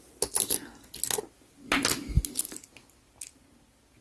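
Brass Hong Kong ten-cent coins clinking against each other as they are handled and picked up from a pile, in a few short clusters of light clicks.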